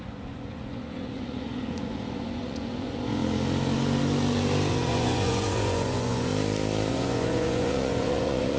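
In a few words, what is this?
motorcycle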